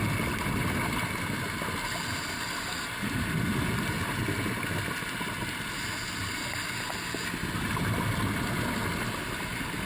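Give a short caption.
A scuba diver breathing through a regulator, heard underwater.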